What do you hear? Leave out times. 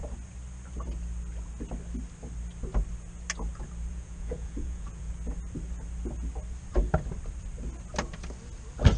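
Irregular clicks, knocks and rustles of fishing tackle and a landed zander being handled in an inflatable PVC boat.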